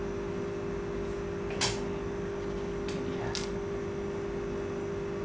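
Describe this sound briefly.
Steady room hum from a running appliance, holding one constant tone.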